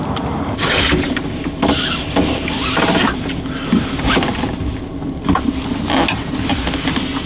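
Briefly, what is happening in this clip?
Curtains being drawn back and a reflective foil window screen being taken down inside a camper van.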